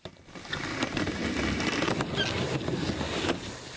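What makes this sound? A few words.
skateboard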